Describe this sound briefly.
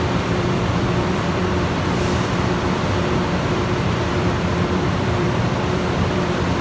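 Diesel engines and cooling equipment of a Loram rail grinder running steadily, a constant low machine drone with a steady hum.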